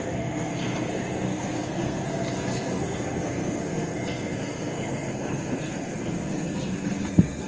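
A motorboat engine drones steadily at a distance and slowly fades, under a steady high buzz and scattered short bird chirps. A single sharp knock sounds near the end.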